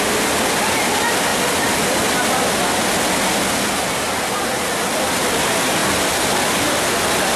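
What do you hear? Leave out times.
Trümmelbach Falls' glacial meltwater rushing through a narrow rock gorge inside the mountain, a steady, dense roar of falling water echoing off the rock walls.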